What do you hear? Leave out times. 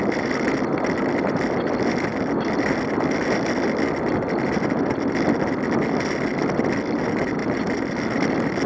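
Steady rushing wind and rolling-tyre noise on a camera mounted on a moving vehicle, even in level with no rise or fall in pitch.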